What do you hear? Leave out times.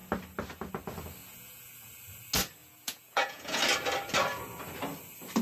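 Scattered knocks and thumps of a mounted tire and wheel being lifted off a bubble balancer and set down on a concrete floor.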